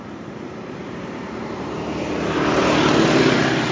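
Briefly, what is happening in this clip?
A motor vehicle driving past on the road.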